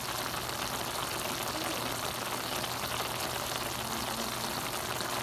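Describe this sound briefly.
Stir-fried cabbage and bell pepper sizzling and bubbling in their sauce in a pan: a steady sizzle with a fine, constant crackle.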